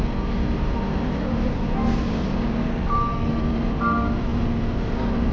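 Steady low room hum and background noise, with a few short, faint high beeping tones.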